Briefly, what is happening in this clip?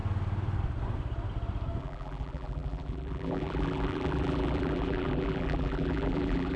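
Honda Super Cub C125's air-cooled single-cylinder four-stroke engine and exhaust while riding, its pitch rising and falling with throttle and gear changes.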